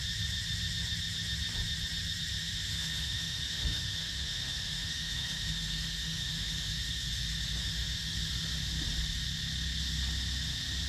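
Steady, unbroken drone of forest insects, with a low rumble underneath and a single soft knock about three seconds in.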